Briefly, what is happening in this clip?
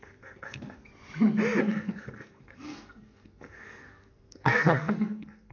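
Four short bursts of breathy laughter with quiet gaps between them.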